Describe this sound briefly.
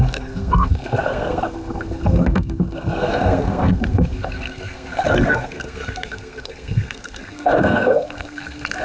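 Muffled underwater sound from a camera on a pole spear.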